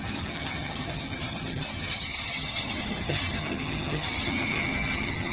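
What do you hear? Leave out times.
5-inch gauge model of an early steam locomotive, with its driving trolley, running on miniature railway track and growing steadily louder as it approaches: a continuous rumble and clatter of small wheels on the rails, with a hiss on top.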